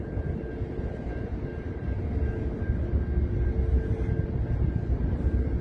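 Freight train wagons rolling past: a continuous low rumble of wheels on rail, with a few faint steady whining tones above it.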